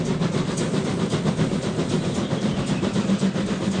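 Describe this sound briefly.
Class 52 2-10-0 steam locomotive working uphill under steam: a continuous sound of exhaust and running gear, without a break.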